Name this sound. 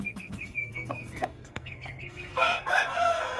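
rooster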